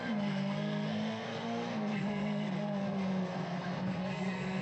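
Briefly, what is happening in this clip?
Mercedes 190E 2.3-16v's four-cylinder 16-valve engine under hard acceleration, heard from inside the car.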